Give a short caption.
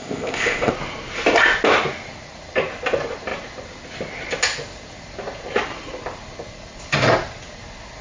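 A small wrench working the bolts of a Predator 212cc engine's plastic shroud: scattered clicks and knocks.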